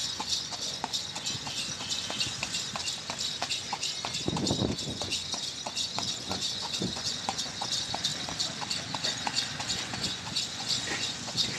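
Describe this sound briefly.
A carriage horse's hooves clip-clopping on a paved street in a steady walking rhythm.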